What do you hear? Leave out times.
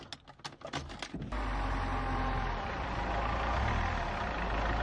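Irregular knocks, clicks and thunks, as of handling around a car's door and interior.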